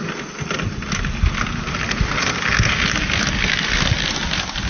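Motorized LEGO high-speed passenger train (set 60051, Power Functions motor) running on plastic track: a steady rattling hiss with scattered light clicks, swelling in the middle.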